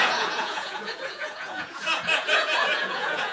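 Audience laughing, loudest at the start and slowly dying down.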